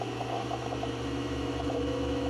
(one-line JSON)
{"title": "Ln., Sec., Zhongyang N. Rd., Beitou Dist - Open the host computer", "date": "2013-12-27 21:41:00", "description": "Sound computer's hard drive, Zoom H6", "latitude": "25.14", "longitude": "121.49", "altitude": "23", "timezone": "Asia/Taipei"}